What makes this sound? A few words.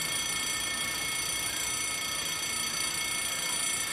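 crossing bell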